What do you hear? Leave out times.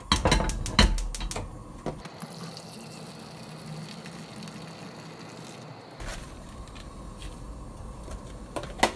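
Water heating to a boil in a stainless steel pot: a steady hiss and bubbling, with a few knocks and clinks against the pot.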